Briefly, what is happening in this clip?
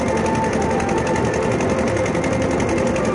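Tasha drums beaten in a fast, continuous rattling roll, loud and distorted, over the din of a large crowd.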